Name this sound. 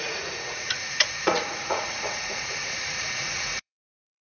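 metal clank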